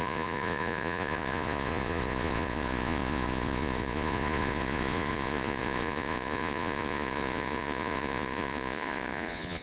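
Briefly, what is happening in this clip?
2020 Cummins L9 inline-six diesel running steadily on an engine test stand during a test run.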